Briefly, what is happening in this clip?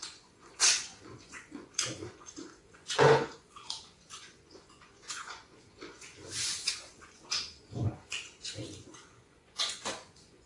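Wet, close-up eating sounds of fufu and stew being chewed and swallowed: irregular smacks and clicks.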